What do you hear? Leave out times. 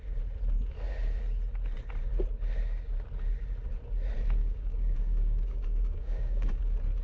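Bicycle riding a gravel track: steady low wind rumble on the microphone and tyre noise.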